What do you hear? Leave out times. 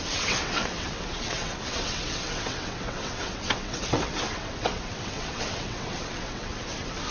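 Small scissors snipping at the stitching where the hood joins a quilted nylon down jacket, in irregular short clicks, with the slick shell fabric rustling and crinkling as it is handled.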